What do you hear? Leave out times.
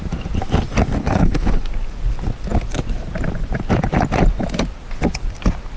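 Close rustling of clothing and gear with scattered light clicks and knocks as a hunter in a tree stand handles a haul rope and a compound bow.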